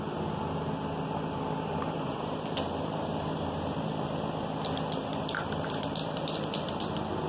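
Steady noise of shop fans running, with the clicking rattle of the mixing ball inside an aerosol spray paint can as the can is shaken, a few scattered clicks and then a quick run of them about four and a half to six and a half seconds in.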